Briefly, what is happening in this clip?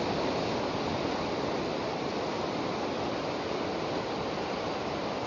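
Distant ocean surf breaking on a rocky shore below a cliff.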